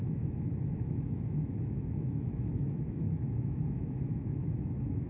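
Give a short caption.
Airliner cabin noise on the landing approach: a steady, deep rumble of engines and airflow heard from inside the cabin.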